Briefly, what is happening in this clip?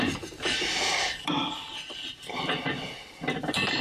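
Irregular metallic clinking, scraping and rubbing of hand tools on car parts.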